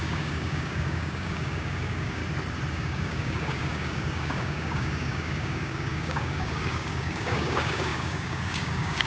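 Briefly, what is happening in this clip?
A small engine running steadily throughout.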